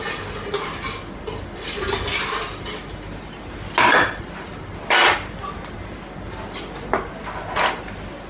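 Metal lab equipment handled on a bench: a few light clinks and two louder metallic clanks about a second apart near the middle, as the lid of a stainless steel canister is lifted and handled.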